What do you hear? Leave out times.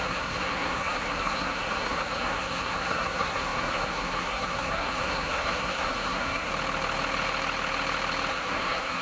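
Heavy truck diesel engine running steadily at a construction site.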